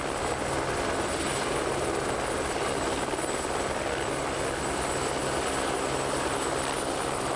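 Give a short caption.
Loud, steady engine drone of a moving vehicle, with a constant low hum and a thin high whine.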